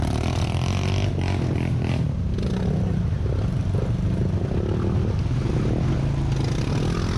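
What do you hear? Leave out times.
ATV engine running steadily at riding speed as the quad moves along a trail, with occasional rattles of the machine over bumps.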